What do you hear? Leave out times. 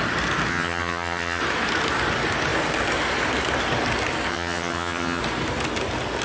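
HO scale model train rolling around its track loop: a steady clattering rumble of small metal wheels on the rails.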